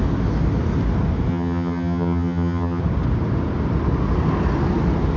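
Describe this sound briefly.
Steady street traffic noise.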